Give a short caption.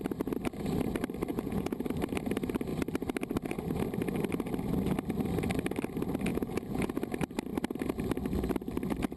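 Mountain bike riding over a gravel dirt road, heard through a bike-mounted action camera: a loud, steady, low rumble of tyre and frame noise and wind on the microphone.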